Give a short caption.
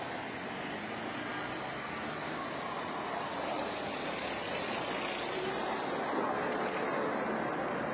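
Jet engines of a formation of aerobatic display jets making a steady roar overhead, growing slightly louder, with faint gliding whines.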